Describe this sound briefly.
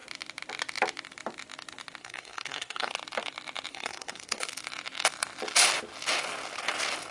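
Expanding spray foam sputtering out of an aerosol can's nozzle tube: a crackling hiss full of small pops.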